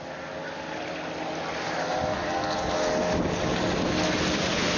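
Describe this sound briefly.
Sea waves and wind on the microphone, with a steady motor hum underneath.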